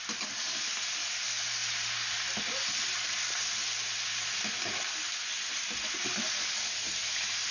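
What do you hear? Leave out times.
Pork frying in hot oil in a pan: a steady loud sizzle, with occasional scrapes as it is stirred.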